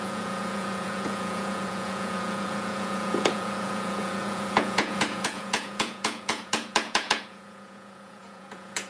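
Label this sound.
mallet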